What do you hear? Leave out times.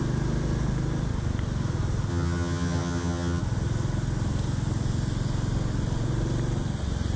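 Royal Enfield Classic 350's single-cylinder engine running steadily while the motorcycle is ridden on the road.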